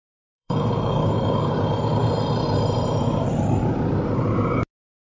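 JCB 3DX backhoe loader's diesel engine running steadily, with a thin high whine over the low rumble. It cuts in about half a second in and cuts off abruptly about four and a half seconds in.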